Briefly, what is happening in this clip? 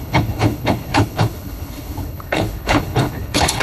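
Irregular clicking and light scraping of a Phillips screwdriver backing screws out of the sheet-metal lid of a UPS battery tray.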